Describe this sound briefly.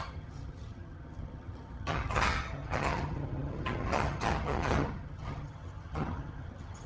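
Knocks and clatters from work on the side of a curtainsider truck trailer.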